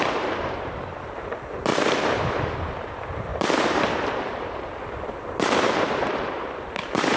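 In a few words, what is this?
fireworks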